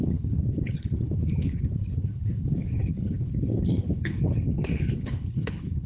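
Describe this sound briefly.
Footsteps knocking on the planked deck of a suspension footbridge, irregular sharp steps from two walkers, over a steady low rumble of wind on the microphone.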